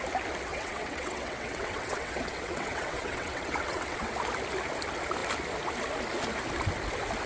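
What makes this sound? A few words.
stream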